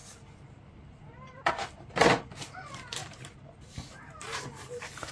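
Grey plastic model-kit sprues being handled and swapped, with two louder rattling knocks about one and a half and two and a half seconds in and smaller clicks. Faint, short wavering calls come in between.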